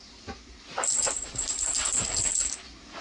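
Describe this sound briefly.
A kitten playing with a toy on a bed.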